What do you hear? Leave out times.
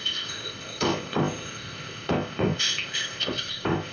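Heavy butcher's cleaver chopping fresh lamb on a wooden tree-stump block.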